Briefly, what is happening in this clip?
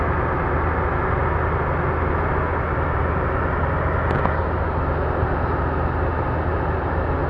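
Heavy diesel engine running steadily.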